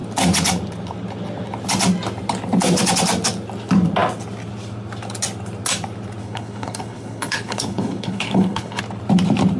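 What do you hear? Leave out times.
Irregular clicks and knocks of a Makita UH007G cordless hedge trimmer's plastic housing and loose parts being handled and set down on a concrete floor, over a steady low hum.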